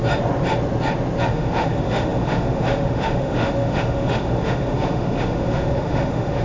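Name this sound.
breathing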